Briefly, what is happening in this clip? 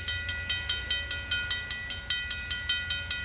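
Grade-crossing warning bell ringing in rapid, even strokes while the crossing lights flash.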